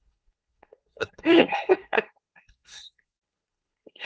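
A man laughing: a loud burst of laughter about a second in, then short breathy exhales.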